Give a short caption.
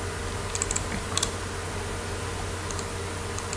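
Scattered faint clicks of a computer keyboard and mouse, a few at a time, over a steady low hum.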